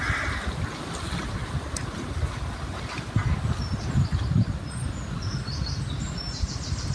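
Uneven low rumble of wind on the microphone. From about halfway through, a small songbird sings runs of quick, high-pitched repeated notes, with one short lower call near the start.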